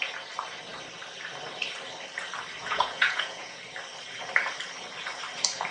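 A large pot of hot afang soup being stirred with a long spoon: thick liquid sloshing, with irregular small pops and splashes.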